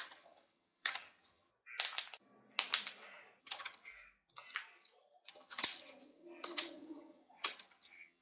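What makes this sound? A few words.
slime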